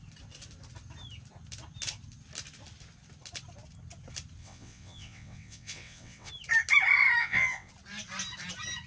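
A rooster crows once, the loudest sound, about six and a half seconds in, with chickens clucking around it. Short high chirps recur every second or two, with light scattered clicks.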